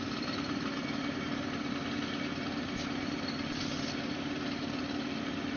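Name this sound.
car engine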